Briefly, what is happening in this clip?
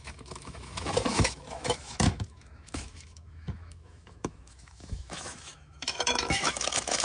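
Household camping gear being rummaged through in clear plastic storage bins: plastic lids and containers clunking and scraping.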